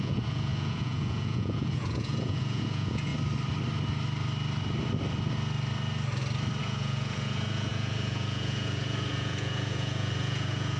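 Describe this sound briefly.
Small Honda petrol engine of a one-ton ride-on cricket pitch roller with hydraulic drive, running steadily as the roller drives along, with a thin steady high whine over the engine note.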